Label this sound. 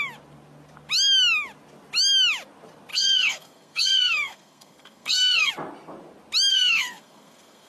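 cat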